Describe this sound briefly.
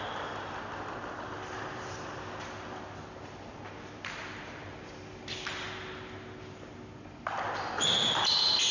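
Table tennis play: the ball clicking sharply off bats and table, with high squeaks of shoes on the sports-hall floor and a ringing echo in the hall.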